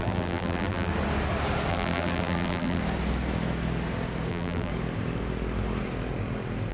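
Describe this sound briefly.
Airliner jet engines at an airport: a steady distant jet drone.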